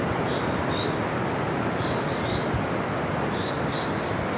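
Steady outdoor background noise with faint, short high chirps scattered through it, some in quick pairs.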